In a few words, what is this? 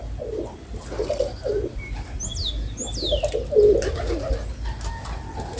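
dove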